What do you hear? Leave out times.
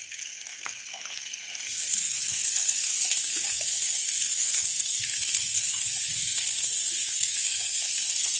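Heavy rain pouring down in a storm, a steady hiss with a low rumble beneath it for the first two-thirds.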